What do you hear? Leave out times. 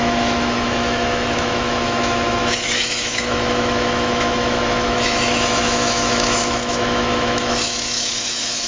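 Wood lathe motor running with a steady hum while hand-held sandpaper rasps against the spinning wooden baseball bat. The hiss comes and goes in stretches.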